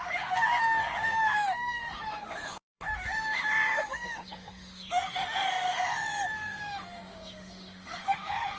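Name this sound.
rooster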